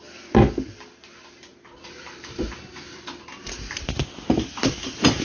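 A cabinet door shutting with a loud thud about half a second in, followed a few seconds later by a run of irregular knocks and bumps from things being handled.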